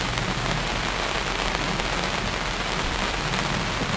Soundscapes > Nature
24h ambiance pt-01 - 2025 04 15 20H20 - 21h00 Gergueil Greenhouse
field-recording, H2N, MS, Rural